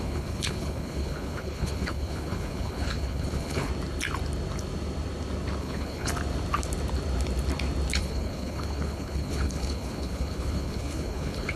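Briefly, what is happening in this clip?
Chewing and small crunches from eating fried tilapia and lettuce by hand, with scattered light clicks of fingers picking at the fish.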